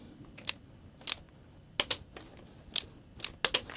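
Torque wrench set to 13 ft-lb working the two nuts of a mechanical fuel pump on a Triumph TR4 engine block: a handful of separate, sharp metallic clicks spread irregularly through a quiet stretch.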